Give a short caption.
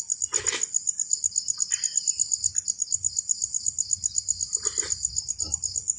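A cricket chirping steadily in a high, fast, even pulse.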